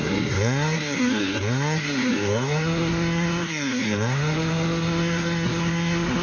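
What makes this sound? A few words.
brush cutter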